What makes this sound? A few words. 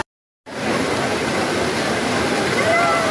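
river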